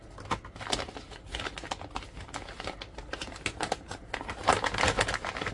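Yellow paper padded envelope and a plastic blister pack being handled: irregular crinkling and rustling full of small clicks and crackles, busiest about four and a half seconds in.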